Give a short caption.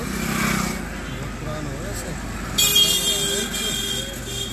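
Steady low hum of a car's engine idling, heard inside the cabin, under quiet murmured voices.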